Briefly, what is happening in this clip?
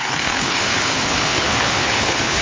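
Bauer 1-1/8 in. SDS rotary hammer in chisel mode, hammering a chisel bit into the mortar joints between bricks to break them loose.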